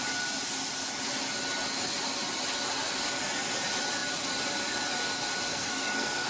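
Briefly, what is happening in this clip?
Plastic drip-irrigation pipe extrusion line running: a loud, steady machinery hum and hiss with a constant high whine over it.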